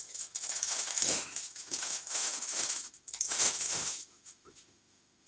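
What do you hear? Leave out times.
Paper tissue rustling and crinkling as it is handled.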